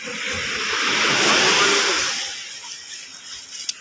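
A wave washing up the beach: a swelling hiss that builds for about a second and a half and then fades away.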